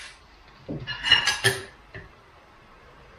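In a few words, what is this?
spoon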